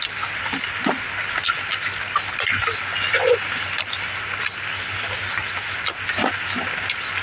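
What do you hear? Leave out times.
Close-up mouth sounds of a person eating rice and fish curry by hand.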